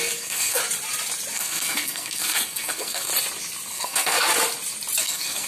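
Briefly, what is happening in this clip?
Stainless steel pots, bowls and plates being hand-washed: scattered clanks and scraping as they are scrubbed, knocked together and set down.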